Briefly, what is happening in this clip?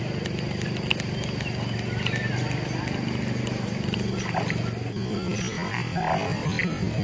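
Outdoor roadside ambience: a road vehicle passes.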